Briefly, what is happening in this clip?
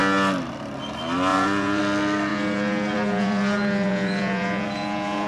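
Engine of a giant-scale 108-inch Extra 330LT aerobatic model plane in flight.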